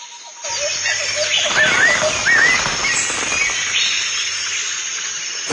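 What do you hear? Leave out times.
Nature ambience of insects droning.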